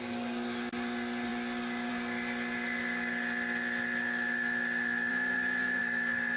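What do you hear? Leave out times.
Francis Francis X3 espresso machine's vibratory pump humming steadily while pulling a double espresso shot, its pitch edging slowly upward.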